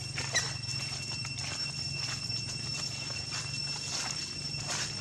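Dry leaves crackling and rustling under a macaque's steps as it walks over leaf litter, with one short high chirp about half a second in. A steady low hum and a thin high tone run underneath.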